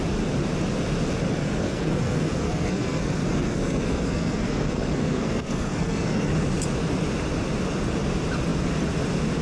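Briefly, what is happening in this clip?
Fast river water rushing through rapids, a steady, even noise.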